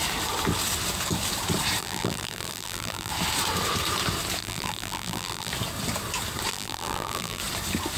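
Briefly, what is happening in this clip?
Vultures feeding at a buffalo carcass: scattered clicks and knocks of bills pecking and tearing at meat and bone.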